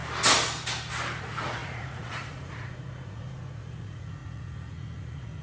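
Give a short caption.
Steady low electrical hum.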